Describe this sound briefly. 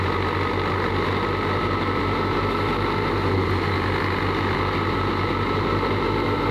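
Fiat 480 tractor's three-cylinder diesel engine running steadily under load, driving a wheat thresher and putting out black exhaust smoke, with a steady high whine above the engine note.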